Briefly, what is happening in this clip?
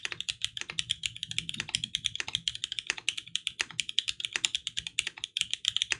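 Continuous fast typing on a NEO Keys Palette Carbon G67 custom mechanical keyboard with lubed Cherry MX Black Hyperglide linear switches on a carbon fiber plate, under PolyCaps keycaps. It is a dense run of keystroke clicks with a few brief pauses. The builder finds the carbon fiber case and plate mute the switches' higher-pitched clack.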